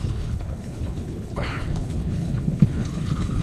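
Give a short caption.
Wind buffeting the action camera's microphone on open water as a steady low rumble.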